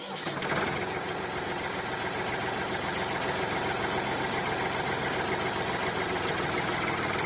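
Steady engine-like motor sound with a fast, even knocking chatter, as of the miniature model tractor running.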